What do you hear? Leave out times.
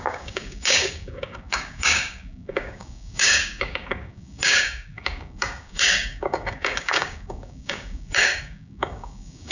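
Side cutters snipping the excess leads off soldered LEDs on a circuit board.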